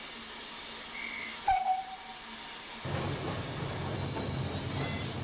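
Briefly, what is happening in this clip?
Steam hissing steadily on the footplate of BR Standard Class 2 2-6-0 locomotive No. 78022 while it stands, with a few light clicks.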